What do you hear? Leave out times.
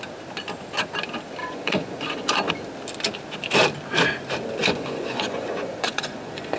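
Rusty disc brake caliper on a 2006 Nissan Sentra being worked loose by hand from its bracket and rotor.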